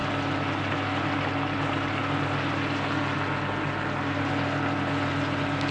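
Chicken, carrots and gem squash simmering in liquid in an electric frying pan: a steady bubbling hiss over a low, even hum.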